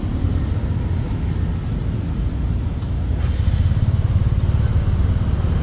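Steady low rumble of street traffic, with motorbikes and cars passing, growing somewhat louder about three and a half seconds in.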